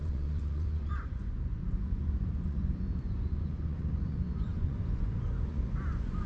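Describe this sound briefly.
Outdoor birds chirping and calling.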